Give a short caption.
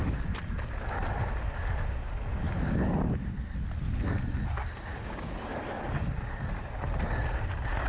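Mountain bike running fast down a dirt trail: steady wind rush over the mounted camera's microphone mixed with tyre noise on the dirt, and frequent rattles and knocks from the bike over bumps.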